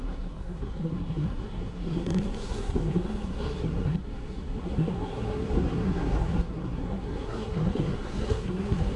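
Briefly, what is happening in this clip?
Freight cars of a long manifest train (open hoppers, covered hoppers and boxcars) rolling past close by: a steady rumble and clatter of steel wheels on the rails.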